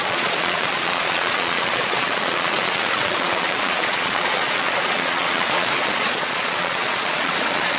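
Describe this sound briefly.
Water rushing and splashing over rocks in a small spring-fed mountain stream and cascade, a steady hiss.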